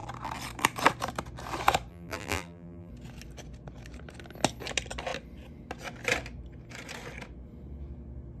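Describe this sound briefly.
Unboxing a diecast model car: a cardboard box and clear plastic clamshell handled and opened.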